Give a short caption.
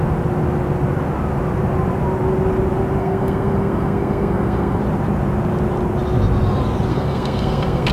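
Steady low drone of distant engine noise.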